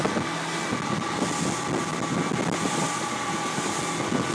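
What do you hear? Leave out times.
Rigid inflatable boat's engine running steadily at speed, with a steady drone, over the rush of water against the hull and wind buffeting the microphone.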